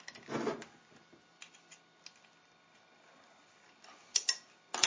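Clicks and light knocks of multimeter test leads and a probe being handled and set against a permanent-magnet alternator's housing and terminals. A short rustle near the start, a few faint ticks, then sharper clicks and a louder clatter about four to five seconds in.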